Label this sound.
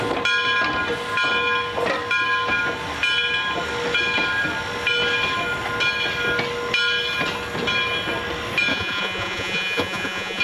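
steam train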